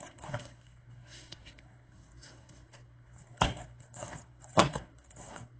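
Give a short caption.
Scattered clicks, light scrapes and a few sharp knocks.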